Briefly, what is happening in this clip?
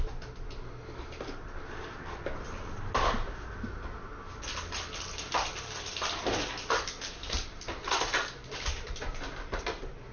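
Trading card packs being handled and unwrapped by hand.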